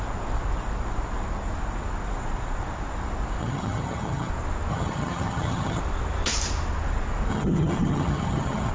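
An air rifle fires a single shot about six and a half seconds in, a sharp crack, followed a second later by a brief lower thud. A steady faint high-pitched tone runs in the background.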